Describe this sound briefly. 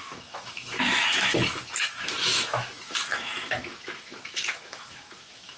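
Close-up eating sounds: chopsticks clicking against ceramic bowls and wet chewing and slurping of fish roe soup and rice.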